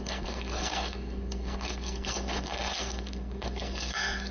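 Fillet knife cutting a peacock bass fillet away from the backbone and rib cage, the blade running over the bones in a series of short scraping strokes, the loudest near the end.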